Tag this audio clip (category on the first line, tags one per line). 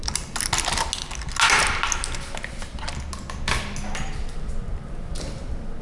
Sound effects > Objects / House appliances
basement
closing
door
doors
opening